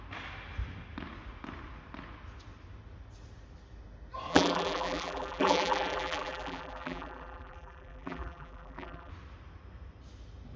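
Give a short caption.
Tennis balls struck hard by rackets and bouncing on the court, each hit a sharp crack that echoes through a large indoor tennis hall. Three short bursts of play, each a few strikes and bounces, with quiet gaps between points.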